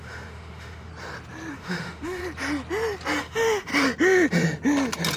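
Dog whining in short rising-and-falling cries, about three a second, starting after a second or so and getting louder as it paws at the vehicle door to be let in.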